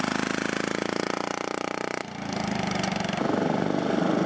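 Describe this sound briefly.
Small diesel engine of a homebuilt go-kart running under load and winding out.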